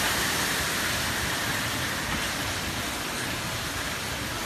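Hurricane wind and rain making a steady rushing noise, with no separate gusts or impacts standing out.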